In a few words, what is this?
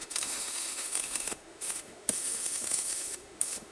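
angle grinder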